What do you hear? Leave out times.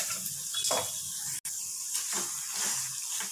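Spatula stirring a thick coconut and ridge gourd chutney in an aluminium kadai, with irregular scrapes and knocks against the pan over a steady sizzling hiss.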